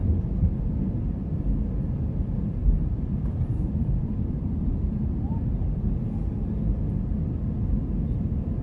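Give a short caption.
Steady low rumble of the jet engines and airflow heard inside the cabin of an Airbus A320 climbing out after takeoff.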